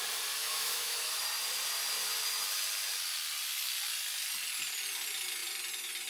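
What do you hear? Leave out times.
Electric jigsaw running steadily as it saws through a wooden board, with a constant high motor whine.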